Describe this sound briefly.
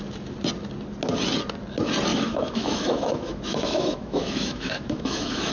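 A long metal spoon stirring and scraping against a large aluminium pot, with irregular knocks on the pot's sides, as roasted semolina is stirred into boiling strawberry syrup.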